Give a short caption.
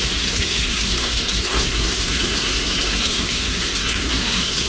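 Smoked sausage, onions and green peppers sizzling steadily in olive oil in a pot on the stove, with a few faint ticks scattered through.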